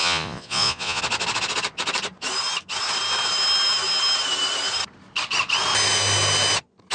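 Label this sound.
drill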